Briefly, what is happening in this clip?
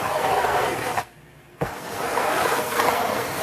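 Fingernails scratching in circles on the lid of a corrugated cardboard pizza box, a dry rasp that swells and fades with each circle.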